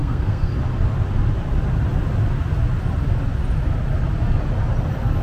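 City street traffic ambience: a steady low rumble of vehicles on the road beside the sidewalk.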